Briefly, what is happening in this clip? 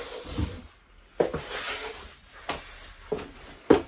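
A metal snake hook working inside a mesh-fronted terrarium: a few bursts of scraping and rustling.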